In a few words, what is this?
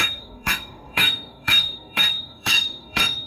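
hammer on anvil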